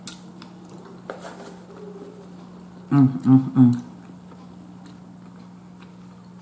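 A woman chewing food with a few light clicks, then about three seconds in she hums three quick closed-mouth "mm" sounds of enjoyment. A steady low electrical hum runs underneath.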